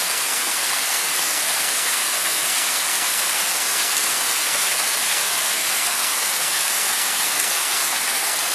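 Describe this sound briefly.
Waterfall: water rushing steadily over rock in a constant hiss.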